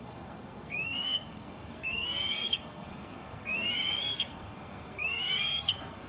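Osprey calling from its nest: four whistled calls about a second apart, each rising in pitch and ending with a sharp upward flick.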